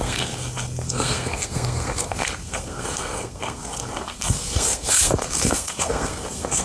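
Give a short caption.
Close-miked biting and chewing of a hamburger in a soft bun: irregular wet mouth clicks and smacks.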